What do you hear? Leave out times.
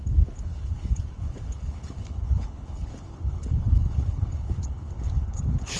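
Footsteps of a person and a dog walking on a wet concrete sidewalk.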